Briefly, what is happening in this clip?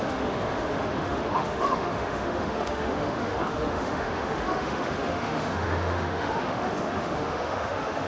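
Steady crowd hubbub in a busy shopping mall: many indistinct voices blending into one continuous din.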